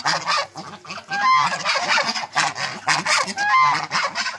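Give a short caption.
A flock of domestic white geese honking and calling together in a loud, ragged clamour, with several clear, rising honks standing out.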